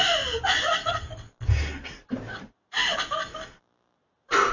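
A woman laughing in four breathy fits, with a short pause before the last.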